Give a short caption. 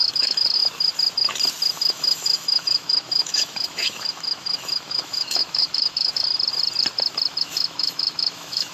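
An insect chirping: a high, rapid pulsed trill in long even runs, broken by a few short pauses.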